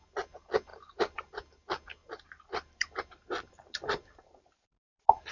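A person chewing roast chicken close to the microphone: a steady run of short, wet, crackly chewing sounds, about two to three a second, that stops about four and a half seconds in, followed by one sharp mouth click and a few softer chews.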